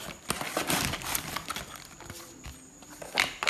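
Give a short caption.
Plastic packaging and stationery rustling and crinkling as items are pressed by hand into a cardboard box, with scattered clicks and taps.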